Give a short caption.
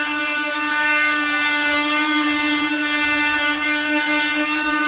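Wesco oscillating multi-tool running steadily with a pitched whine while its pad works a wooden carving.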